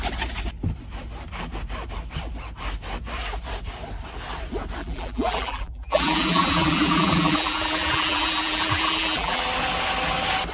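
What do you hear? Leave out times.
Car interior being detailed: brushes and cloths scrubbing plastic trim and upholstery across a series of short cuts.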